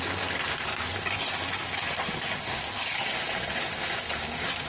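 Footsteps crunching and rustling through dry fallen leaves, an uneven run of crackling steps.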